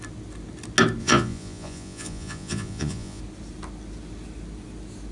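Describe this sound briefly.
Small plastic containers of slime add-ins being handled.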